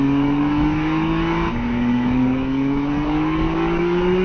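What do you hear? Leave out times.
Road vehicle's engine accelerating under load.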